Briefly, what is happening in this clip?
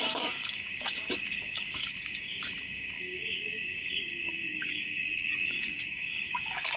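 Night chorus of insects and frogs.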